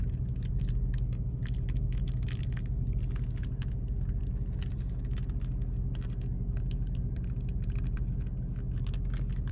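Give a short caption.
Semi truck's diesel engine idling, a steady low rumble with a slow pulse, heard inside the sleeper cab.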